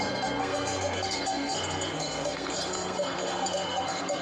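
Many small neck bells on pack ponies and mules jingling, with short clinks and bright ringing notes overlapping throughout.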